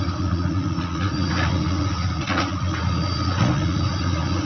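Komatsu long-reach excavator's diesel engine running steadily while the boom lowers the bucket into the canal, with three brief knocks spaced about a second apart near the middle.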